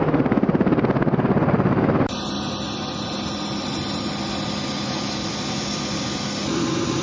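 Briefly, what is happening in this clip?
Loud steady drone of the HC-130J's turboprop engines together with rushing air inside its cargo hold, rear ramp open.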